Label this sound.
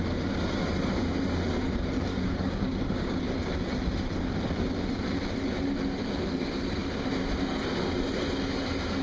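freight train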